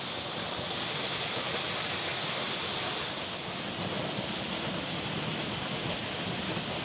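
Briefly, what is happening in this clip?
Steady rushing of running water.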